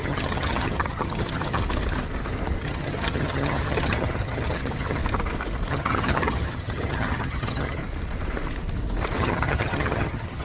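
Wind rushing over the camera microphone and tyres rumbling over a dirt trail as a mountain bike is ridden downhill, with frequent short rattles and knocks from the bike over the rough ground.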